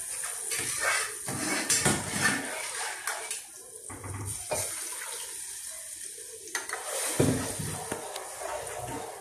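Metal spoon clinking and scraping against brass cooking pots while a small pot is emptied into a larger one and liquid is poured in and stirred, with a string of sharp clinks.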